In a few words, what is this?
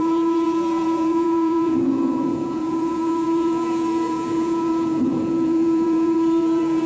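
CNC router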